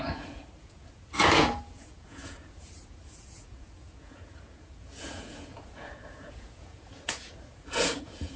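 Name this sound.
hairbrush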